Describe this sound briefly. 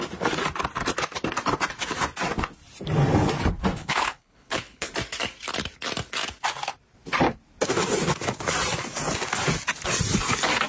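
Plastic snack packaging crinkling and rustling as cardboard snack boxes are unwrapped and opened and small plastic snack sachets are tipped out into a pile. It comes in dense handling stretches with several short pauses.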